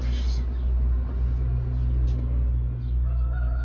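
Steady low rumble inside a moving cable-car gondola, with a short rattling burst about a second in, and a single long, wavering call from outside starting near the end.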